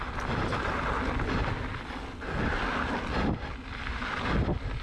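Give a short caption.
Mountain bike riding down a gravel trail: wind buffeting the microphone and tyres rolling on dirt and gravel, with frequent irregular knocks and rattles as the bike jolts over bumps.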